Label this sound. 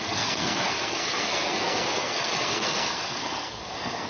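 ocean waves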